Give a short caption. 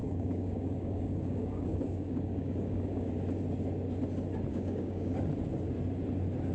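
Diesel engine of a KiHa 40 railcar running steadily, heard loud from inside the driver's cab as a low, even hum.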